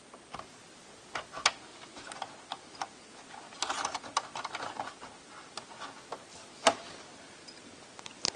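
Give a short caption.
Scattered small clicks and light taps of plastic parts and connectors as ribbon cables inside a Sony Vaio F series laptop are unlatched and handled, at irregular intervals.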